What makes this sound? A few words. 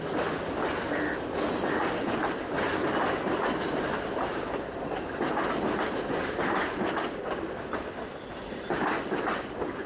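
diesel train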